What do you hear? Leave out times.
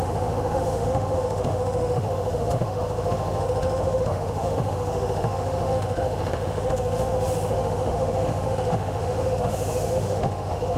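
Motorcycle engine with a straight-pipe exhaust idling steadily.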